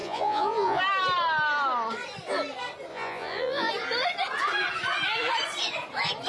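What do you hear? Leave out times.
Excited children's voices and exclamations overlapping, no clear words.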